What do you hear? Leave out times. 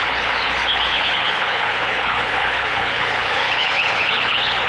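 Outdoor nature ambience.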